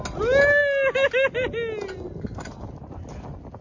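A child's high voice giving one long whoop while bouncing on a bungee trampoline, wavering several times in quick succession in the middle and fading out about two seconds in. Short knocks and rustle run underneath.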